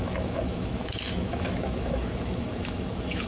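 Brown gravy mix and onions cooking in oil in a hot cast-iron skillet: a low steady sizzle with scattered small pops and crackles, and a brief high ping about a second in.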